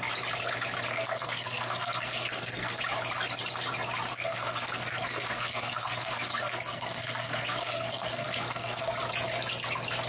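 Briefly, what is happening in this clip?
Aquarium water trickling and bubbling steadily, with a low steady hum underneath.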